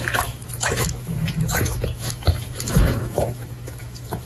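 Great Dane puppy chewing and biting a feather held between its paws: irregular soft crunches and clicks, with a few louder snaps about two and a half to three and a half seconds in.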